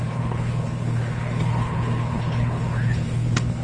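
A steady low machine hum that starts suddenly and runs on evenly, with a faint higher whine over it for most of the time.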